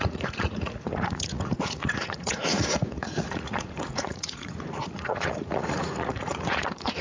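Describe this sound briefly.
Close-miked eating: thick, chewy glass noodles and beef in sauce being slurped and chewed, with a steady run of wet mouth clicks and smacks.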